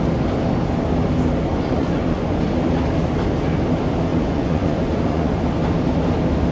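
Diesel passenger train running steadily, heard from inside the carriage: an even rumble with a low engine hum underneath.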